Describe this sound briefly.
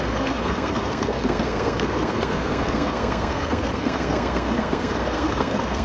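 Shallow river water babbling steadily over stones and through a small rocky cascade.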